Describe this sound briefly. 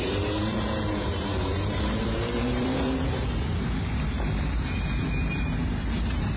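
Air-cooled flat-four engines of several Volkswagen Beetles running as a column of them drives slowly past.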